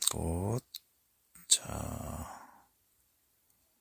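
A few sharp clicks of game tiles being handled and set on a table, between a short voiced murmur at the start and a breathy exhale that fades out about three seconds in.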